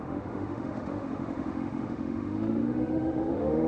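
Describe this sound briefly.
Motorcycle engine running steadily, heard from on the bike with wind noise.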